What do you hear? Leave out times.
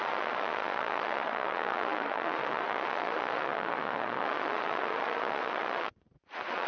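A CB radio receiving on channel 28 passes a steady rush of static.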